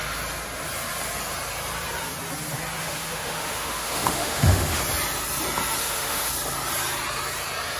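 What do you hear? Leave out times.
Homemade thermal fogging machine running with a steady, noisy rush while it pumps out insecticide fog.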